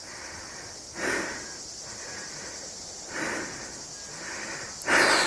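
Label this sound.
breathing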